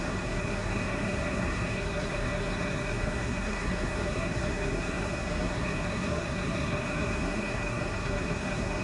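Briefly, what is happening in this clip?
Helicopter in flight heard from on board: a steady, loud engine and rotor drone with constant whining tones over a low rumble.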